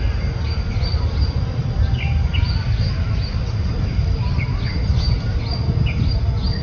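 Outdoor ambience: scattered short bird chirps and a steady high-pitched insect drone over a low, even rumble of background noise.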